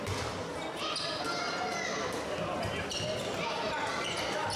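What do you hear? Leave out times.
Handball match sound in a large, echoing sports hall: the ball bouncing on the wooden court and players calling out.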